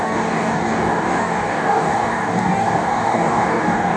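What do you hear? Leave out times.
Jakarta MRT train running at speed between stations, heard from inside the passenger car: a steady rumble and hum of wheels and traction.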